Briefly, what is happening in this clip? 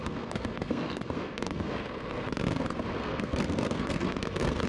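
Aerial fireworks display: shells bursting in a dense, unbroken barrage, many bangs close together.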